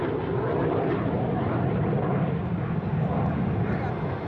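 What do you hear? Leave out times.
Jet noise from Slovak MiG-29AS fighters, twin RD-33 turbofans, flying a low display pass. A steady, loud rushing sound.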